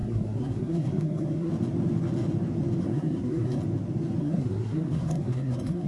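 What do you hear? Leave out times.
Steady cabin noise inside a Boeing 777 airliner on its descent to land: the drone of the engines and rushing airflow, with a steady low hum running through it.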